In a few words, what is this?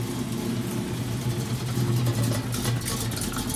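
car engine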